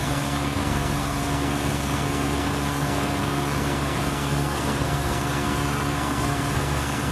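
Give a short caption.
A boat's motor running steadily at cruising speed, heard from on board as an even drone.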